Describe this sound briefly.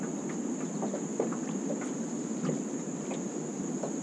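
River water lapping against the hull of a drifting boat, with small sharp splashes and ticks scattered through it. Over it runs a steady high-pitched hum.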